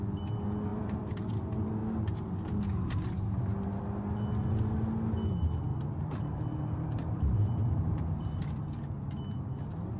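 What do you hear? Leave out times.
Car engine and road noise heard from inside the cabin at highway speed. The engine note steps up and down several times as the car accelerates and eases off. A short high beep repeats on and off, with scattered clicks.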